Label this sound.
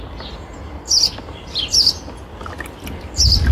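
drill press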